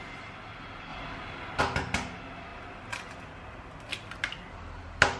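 Eggs tapped and cracked against the rim of a stainless steel mixing bowl: a quick cluster of three sharp clicks about one and a half seconds in, a few lighter clicks after, and one loud tap with a brief metallic ring near the end. A steady low hiss runs underneath.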